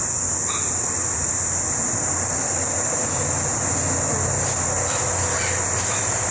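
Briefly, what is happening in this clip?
A steady, high-pitched insect drone runs throughout.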